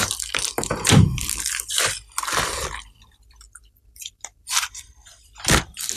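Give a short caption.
Hands squeezing, pressing and folding a large mass of glossy slime with foam beads mixed in: irregular wet crackles and sharp sticky pops.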